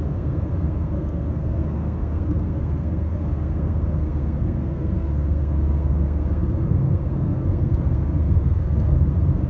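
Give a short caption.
Inside a moving car's cabin.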